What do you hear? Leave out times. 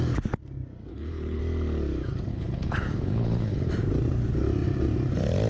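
Kawasaki KLX pit bike's small four-stroke single-cylinder engine revving up and down through the turns of a dirt track.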